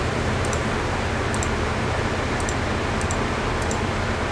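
About five faint computer mouse clicks, some in quick pairs, over a steady low hum and hiss.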